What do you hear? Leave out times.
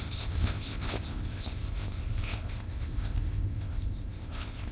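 Topps Heritage baseball cards being slid across one another in the hands as a stack is fanned through: faint, soft rubbing and light ticks of card stock.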